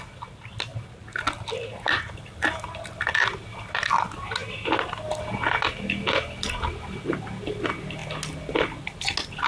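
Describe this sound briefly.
Close-up biting, crunching and chewing of slate pencils dipped in paste: irregular sharp crunches between softer chewing.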